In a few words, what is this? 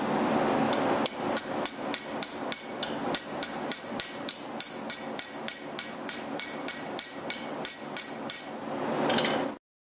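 hammer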